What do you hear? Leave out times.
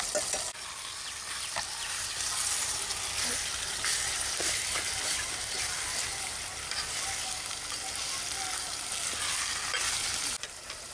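Chicken curry sizzling in an aluminium pot over a wood fire.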